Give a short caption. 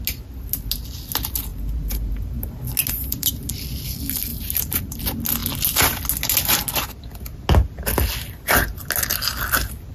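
Hands squishing and folding a clear jelly-cube slime, making a run of wet, sticky clicks and pops.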